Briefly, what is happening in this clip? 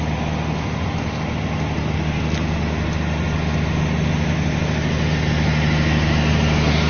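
Millat Express passenger train pulling out, its coaches rolling past with a steady diesel hum and the rumble of wheels on rails.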